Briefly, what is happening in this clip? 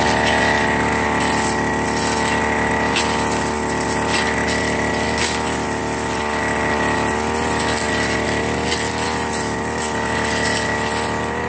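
Firman FGB389 backpack brush cutter running at cutting speed, its pitch wavering slightly, with a steady high whine.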